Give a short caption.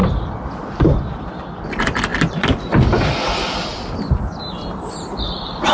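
A boat's cabin door and its lock being handled.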